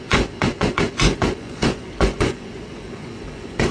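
Light clicks and taps of hands and a screwdriver handling a VCR tape mechanism's metal chassis: a string of about nine short clicks, then a pause with one faint tick near the end.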